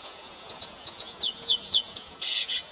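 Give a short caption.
Small songbirds chirping in quick runs of short, down-slurred notes, over a steady high insect hum.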